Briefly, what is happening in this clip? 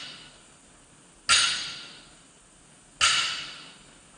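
Loaded barbell with bumper plates set down on a rubber gym floor on each deadlift rep.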